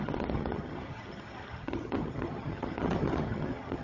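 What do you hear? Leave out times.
Aerial fireworks display.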